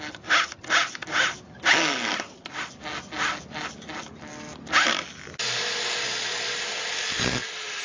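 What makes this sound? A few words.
angle grinder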